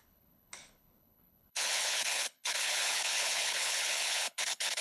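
A faint lip smack at the start. Then, from about two seconds in, a loud, even hiss of static-like noise with a few brief dropouts, laid over the outro card.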